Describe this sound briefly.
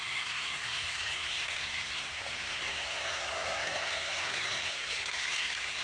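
Plarail battery-powered toy trains, including an E5 series Shinkansen, running on blue plastic track: small electric motors whirring and plastic wheels rattling with small clicks.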